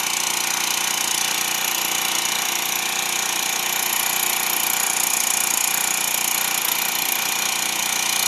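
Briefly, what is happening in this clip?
Craftsman gas pressure washer running steadily under load, its engine drone mixed with the hiss of the high-pressure spray striking a snowplow blade.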